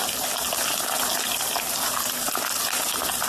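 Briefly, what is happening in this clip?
A wooden spatula stirring rice flour into hot chopped taro and water in a stainless steel pot, mixing the taro cake batter: faint, irregular scraping and clicking of the spatula against the pot.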